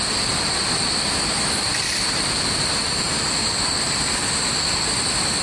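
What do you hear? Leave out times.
Steady high-pitched drone of rainforest insects, two constant tones held throughout.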